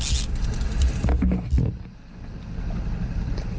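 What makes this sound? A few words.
boat engine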